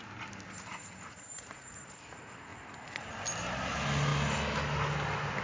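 Footsteps of a person and a leashed dog on pavement, faint and scattered, then a car driving past, swelling up with a low engine hum about three and a half seconds in and easing off near the end.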